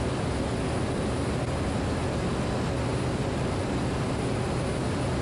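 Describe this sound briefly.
Steady low drone of a Cessna 208B Grand Caravan's single PT6A turboprop engine and propeller in flight, heard inside the cockpit.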